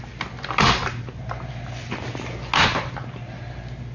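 Plastic swivel head of a Shark Lift-Away Pro steam mop knocking and creaking twice, about two seconds apart, as it is swung about on a hardwood floor, over a low steady hum.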